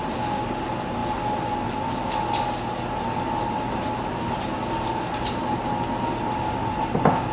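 A block of Parmesan being grated on a handheld rasp grater: faint, quick scraping strokes over a steady faint hum, with a light knock near the end.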